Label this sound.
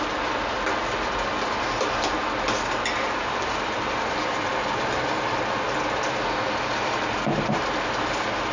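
frying pan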